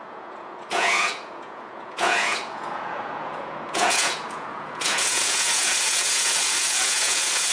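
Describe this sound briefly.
Wire-feed (MIG) welding arc on the joint between a new flexible exhaust pipe section and the exhaust pipe.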